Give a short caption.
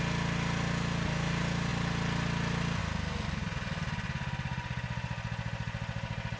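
Mini excavator engine running steadily at high throttle.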